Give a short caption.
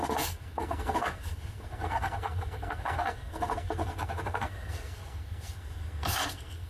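Coloured pencil scratching on rough Arches 300 lb watercolour paper in clusters of short strokes, over a faint low hum.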